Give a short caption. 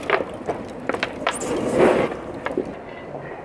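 Wood fire in a barbecue grill crackling.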